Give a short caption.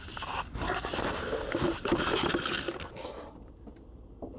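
Rustling and clicking from a Nokia N73 mobile phone being handled against its microphone.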